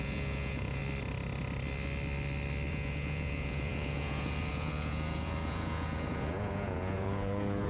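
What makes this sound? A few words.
kart engine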